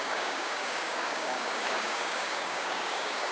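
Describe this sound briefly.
Shallow river rushing over rocks: a steady, even wash of flowing water.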